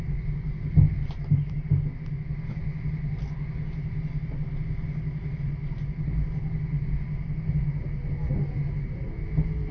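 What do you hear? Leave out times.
Copenhagen S-train running, heard from inside the carriage.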